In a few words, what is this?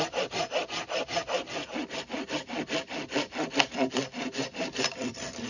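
hand saw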